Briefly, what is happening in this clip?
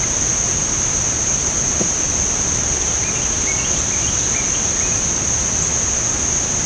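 Insects trilling in one steady high-pitched drone over a faint low rumble.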